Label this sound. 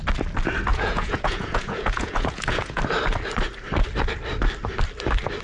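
footsteps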